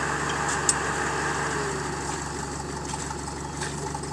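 Off-road vehicle's engine idling steadily, with a couple of short clicks in the first second.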